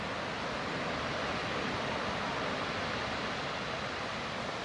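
Waves breaking in a rocky cove, a steady rush of surf noise, mixed with wind.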